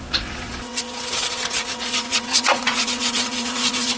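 Paint stirred in a metal paint can with a stick: irregular scraping against the can, with a sharp knock about two-thirds of the way through. A faint steady hum sits underneath from about a second in.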